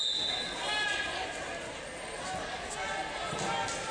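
A referee's whistle blows once, briefly, right at the start, sending the wrestlers off from the referee's position. People shout from about a second in, and there is a thump near the end.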